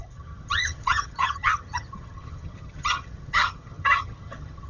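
Hunting dog giving short, high-pitched yelping barks at a mink hidden in the brush: a quick run of five about a second in, then four more about half a second apart.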